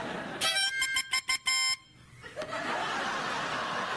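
Harmonica blown in a quick run of short, honking chord blasts lasting about a second and a half, then cutting off sharply; it sounds like one of them little clown cars. Audience laughter comes before the blasts and swells again after them.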